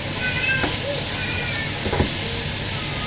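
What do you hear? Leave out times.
Minced pork and holy basil sizzling in a wok over a gas flame while a spatula stirs and scrapes it.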